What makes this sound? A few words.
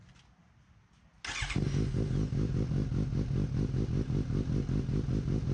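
motorcycle exhaust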